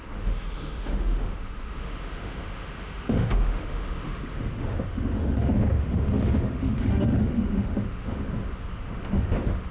The Bin Men, Malvern Worcestershire, UK - The Bin Men
Every 2nd Thursday garden rubbish is collected by a special truck from large wheeled bins left out in the street.
West Midlands, England, United Kingdom, April 2021